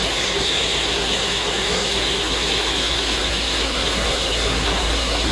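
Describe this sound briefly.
Fire hose flowing through a Vindicator nozzle at about 260 gallons a minute, with the fire engine's pump running at 130 psi discharge: a steady, unbroken rush of water and engine noise.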